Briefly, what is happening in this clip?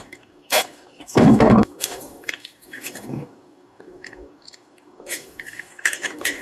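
Small hard plastic pieces of a broken camera mount handled and fitted together, with scattered light clicks and taps.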